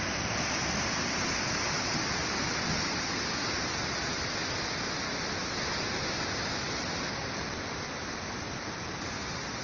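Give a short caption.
Waterfall of glacial meltwater crashing through a rock gorge.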